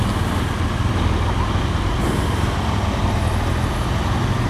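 Motorcycle engine running steadily at low revs as the bike rolls slowly, a low even rumble with no revving.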